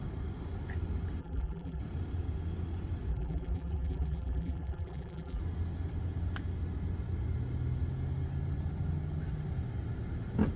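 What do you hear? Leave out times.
A vehicle engine idling steadily.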